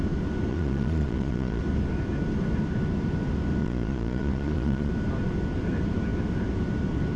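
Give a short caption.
Cabin noise inside a Boeing 737-800 on the ground before takeoff: a steady low rumble from its CFM56 engines running evenly.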